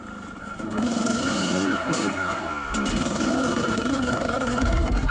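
Kawasaki KDX220 two-stroke dirt bike engine revving up about a second in. Its pitch rises and falls through a few throttle changes, then it holds a steady high revs. There are low thumps near the end.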